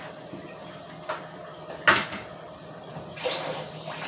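A small click and then a sharper knock about two seconds in, the knock the loudest sound, then a kitchen tap turned on near the end, water running steadily.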